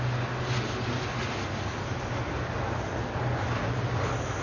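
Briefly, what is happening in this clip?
Freight train cars rolling past close by: a steady rumble and clatter of steel wheels on the rails, with a low steady hum underneath.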